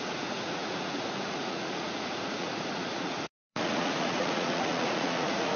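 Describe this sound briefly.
Tiered waterfall rushing steadily, a continuous wash of falling water.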